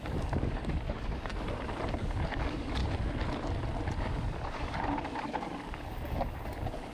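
Mountain bike riding downhill on a dirt forest trail, heard from a camera on the bike or rider: wind on the microphone over tyre noise, with frequent small rattles and knocks as the bike runs over roots and stones.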